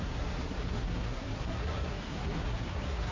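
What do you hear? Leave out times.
Waterfall rushing steadily: one even, unbroken noise with a deep rumble underneath.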